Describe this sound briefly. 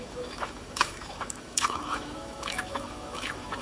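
A person chewing a mouthful of hibachi noodles and fried rice close to the microphone: soft wet mouth sounds with scattered sharp clicks.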